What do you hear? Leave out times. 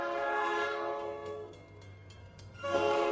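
MBTA commuter train locomotive horn sounding at grade crossings.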